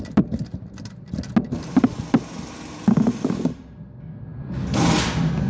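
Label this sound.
ratchet wrench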